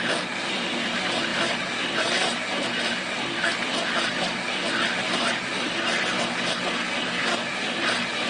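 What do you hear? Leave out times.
Countertop blender motor running steadily with a constant hum, churning a thick, creamy mixture of lemon juice, cream and condensed milk.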